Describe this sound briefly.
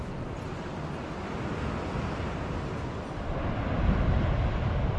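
Sea surf washing onto a beach, with wind buffeting the microphone.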